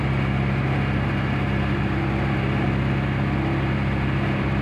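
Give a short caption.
Universal 651 tractor's four-cylinder diesel engine running steadily, heard from inside the cab.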